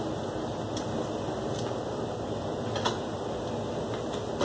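Light, scattered clicks and taps from someone handling a sofa and shifting on a tile floor, with a few sharper ticks near the end, over a steady background hiss.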